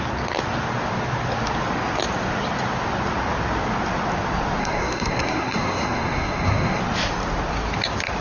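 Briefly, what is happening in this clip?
LionSTEEL knife whittling green wood: crisp clicks of the blade slicing off shavings.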